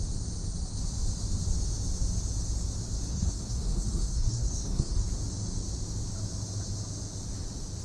Sound effects > Natural elements and explosions
Summer trees grant 8312025
Trees at main library Columbus Ohio. Summertime. I recorded on zoom h1 essential